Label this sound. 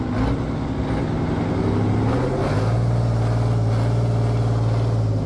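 truck engine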